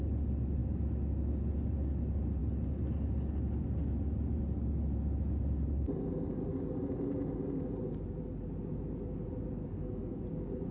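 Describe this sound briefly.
Steady cabin noise of an Airbus A320-family airliner in flight, the jet engines and airflow heard from a window seat.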